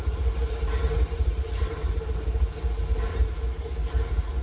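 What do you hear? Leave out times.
Steam locomotive cab sound: a steady low rumble with a constant mid-pitched hum from the working engine's boiler and machinery.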